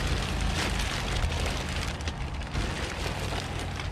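Black plastic trash bag rustling and crinkling as it is handled and lifted.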